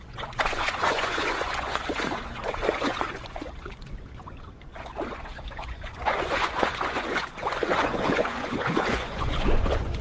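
Water splashing and sloshing as jaguars swim through shallow sea water, in two longer stretches with a quieter spell between. A low rumble comes in near the end.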